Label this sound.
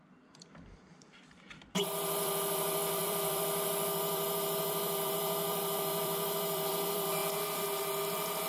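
milling machine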